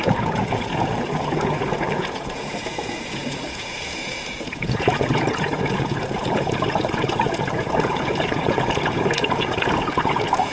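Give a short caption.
A scuba diver breathing through a regulator underwater.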